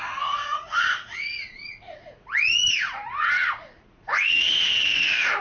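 A young boy crying hard in a tantrum: continuous wailing, then short high cries that rise and fall in pitch, and one long, loud high-pitched scream about four and a half seconds in.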